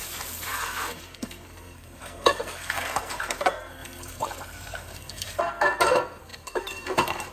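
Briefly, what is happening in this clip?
Dishes being washed by hand at a farmhouse sink: tap water runs and splashes while a stainless saucepan, a plastic colander, spoons, a cutting board and a bowl knock and clatter against each other and the sink. The clatters come in irregular clusters over the steady rush of the water.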